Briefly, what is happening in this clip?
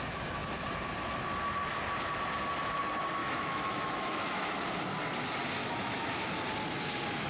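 Swiss Boeing 777-300ER's twin GE90 turbofans at takeoff thrust: a steady, loud jet roar with a whine on top.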